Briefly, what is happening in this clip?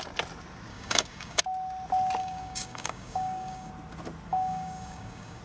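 Keys jangling and clicking into a 2009 Chevrolet Impala's ignition.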